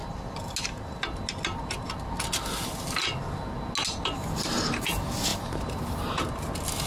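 Light metallic clicks and clinks of a flat steel spanner being handled and fitted onto a bicycle's bottom-bracket cup, scattered and irregular, with a few louder ones around the middle.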